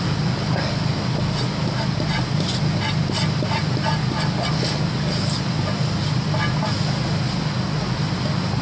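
Scattered light clicks and crackles of cooking at a campfire, from a utensil working in a frying pan and the burning embers, over a steady low hum. The clicks cluster in the first two thirds and thin out near the end.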